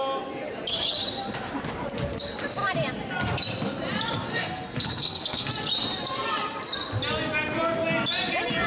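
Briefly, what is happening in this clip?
Basketball game sounds in an echoing gym: a ball dribbling on the hardwood court.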